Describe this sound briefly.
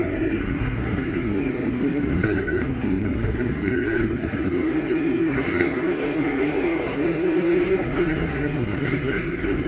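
Suzuki GSX-R600 K6 sport bike's inline-four engine at high revs, heard from on board, its pitch rising and falling with throttle and gear changes.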